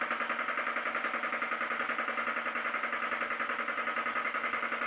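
A milling machine's cutter, turning at about 600 rpm, is cutting gear teeth into a brass blank with a rapid, even knocking of about ten knocks a second, one for each turn of the cutter. The cut is thumpy: it is a heavy cut with a tool that is not fully sharp and that keeps working loose, and that type of knocking is never good.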